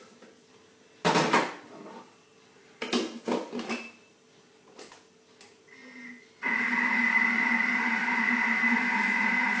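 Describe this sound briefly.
Thermomix lid being knocked and clicked into place on the mixing bowl.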